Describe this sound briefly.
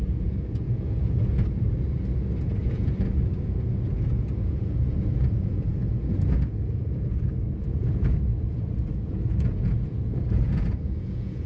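Steady low rumble of a car's engine and tyres, heard from inside the cabin while driving at a constant pace.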